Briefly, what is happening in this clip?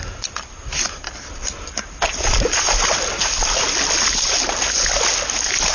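Scattered rustles and knocks.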